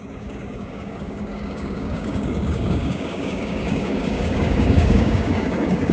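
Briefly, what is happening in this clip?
Diesel locomotives of a CN freight train rumbling past below.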